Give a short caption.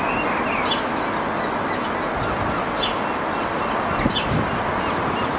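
Bell 505 Jet Ranger X helicopter flying overhead, a steady rumbling noise.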